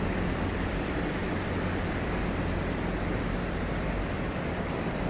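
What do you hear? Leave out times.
Steady hiss with a low hum: the ambient noise of a railway station platform with an MTR train standing at it.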